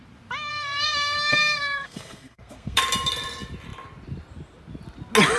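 A cat's long, drawn-out meow of protest, about a second and a half, rising at its start and then held. It is followed by clattering and clinking noises from about halfway in, the loudest near the end.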